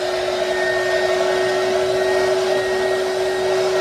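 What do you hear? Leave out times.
Handheld craft heat tool blowing steadily: a fan-motor hum with a high whine over rushing air, drying wet texture paste.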